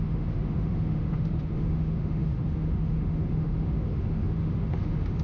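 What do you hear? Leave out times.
Steady cabin noise inside an Airbus A320 on the ground: a constant low engine hum over a broad rumble.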